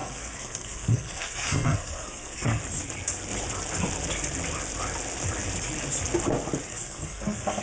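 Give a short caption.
Curry sauce of coconut milk and cream, with shrimp and snow peas, bubbling in a skillet as it reduces: a steady sizzle with a few scattered pops.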